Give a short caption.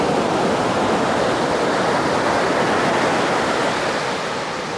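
Ocean surf washing up the beach.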